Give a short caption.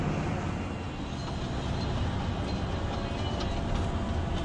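Hino AK8 intercity bus under way, its engine and road noise heard from the driver's cab, with horn toots.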